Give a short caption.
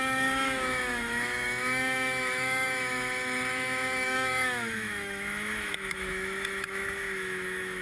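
Snowmobile engine revving up and easing off in four surges, its pitch climbing and falling with the throttle.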